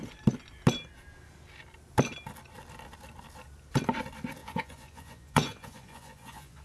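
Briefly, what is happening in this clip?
Walnuts being crushed with a round hand-held stone in an unglazed clay bowl.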